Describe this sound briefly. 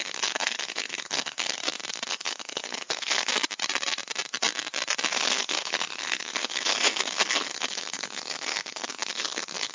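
Compact router running and cutting a deep mortise in wood: a steady dense noise from the motor and spinning bit, shot through with constant rapid crackling as chips are cut away.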